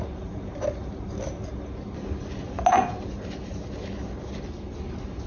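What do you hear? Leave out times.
Empty glass jars clinking as they are handled on a granite countertop.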